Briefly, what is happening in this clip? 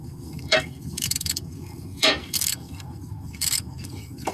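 Hand tools and metal parts clinking and rattling in irregular, scattered knocks, a few grouped into short rattles: wrench and socket work on the engine.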